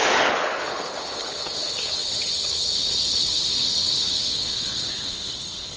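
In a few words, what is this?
rifle shots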